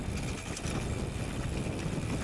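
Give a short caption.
Wind buffeting the helmet or handlebar camera's microphone and the rumble of a mountain bike riding fast off-road, with a few sharp rattles.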